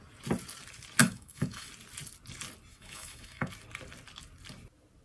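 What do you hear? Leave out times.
A metal spoon stirs a stiff batter of flour, eggs and chopped greens in a stainless steel bowl: wet squishing and scraping, with several sharp clinks against the side of the bowl.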